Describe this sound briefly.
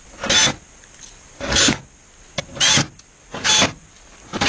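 Cordless drill-driver running in short trigger bursts, driving screws into the sheet-metal back panel of a range.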